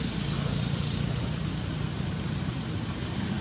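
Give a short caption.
Steady motor vehicle noise.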